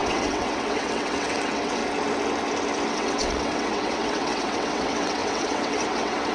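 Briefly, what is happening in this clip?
Mutton pieces sizzling in hot oil with fried onions: a steady frying hiss, broken by a few sharp clicks, over a faint low hum.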